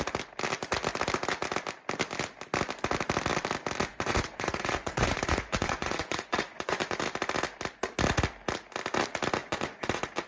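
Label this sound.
firecrackers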